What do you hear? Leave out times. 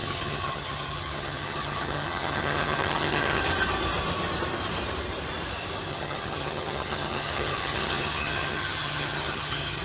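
Intermodal freight train of double-stack container cars and trailer flatcars rolling past at close range: a steady rumble of steel wheels on rail, with faint high wheel squeal coming and going.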